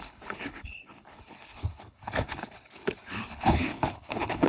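Cardboard box of shotgun shells being handled and turned over in the hand: irregular rustling and scraping, busiest about three and a half seconds in, with a sharp knock about four and a half seconds in.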